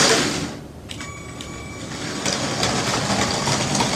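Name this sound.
toy train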